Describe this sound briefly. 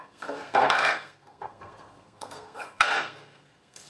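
Steel bar clamps being slid into place and tightened on a glued wooden edge.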